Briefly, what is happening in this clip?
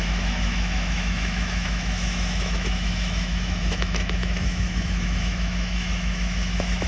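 Steady low diesel rumble from a slow-moving freight locomotive.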